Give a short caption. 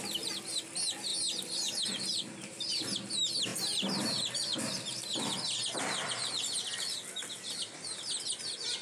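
A brood of chicks peeping nonstop, many short high chirps overlapping, while the mother hen clucks low now and then.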